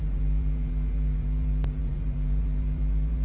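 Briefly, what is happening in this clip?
Steady electrical mains hum from a nest-box camera's microphone.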